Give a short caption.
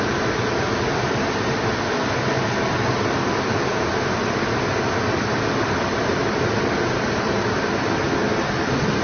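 Steady in-flight cockpit noise of an E-3 Sentry: an even rush of airflow and jet engines with a faint low hum beneath.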